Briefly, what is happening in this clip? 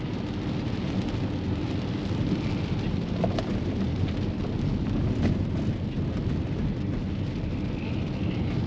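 Rain on a moving car, heard from inside the cabin, with tyres hissing on the wet road: a steady, dense rumble and patter.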